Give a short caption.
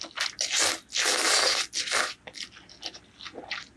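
Close-miked mouth sounds of someone eating rice noodles with pork: wet chewing, smacking and many small clicks.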